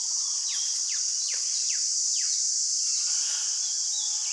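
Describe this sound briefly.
Steady high-pitched drone of insects.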